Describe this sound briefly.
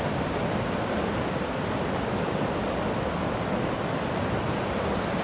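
Steady rush of fast-flowing creek water.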